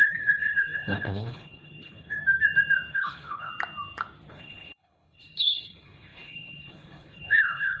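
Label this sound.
shrike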